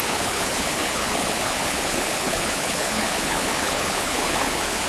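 Steady, even rush of a shallow, rocky river flowing.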